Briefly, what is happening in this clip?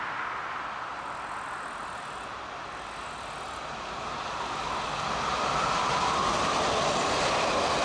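A train passing by.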